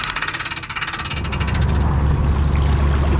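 A hand-cranked boat trailer winch ratcheting as the boat is wound up onto the trailer, a fast, even clicking. About a second in, a vehicle engine's low steady hum takes over as the loaded trailer is pulled up the ramp.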